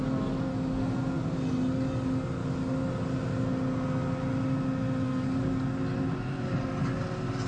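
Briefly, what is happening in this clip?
Volvo 235EL excavator's diesel engine running steadily at working speed, heard from inside the cab.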